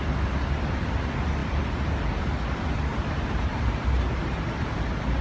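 Steady outdoor background noise: a low, even rumble like urban traffic, with no distinct events.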